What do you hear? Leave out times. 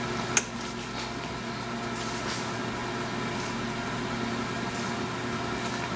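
Oven running with a steady hum while chicken drumsticks roast inside.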